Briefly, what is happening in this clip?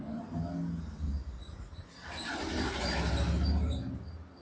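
A motor vehicle running and passing by.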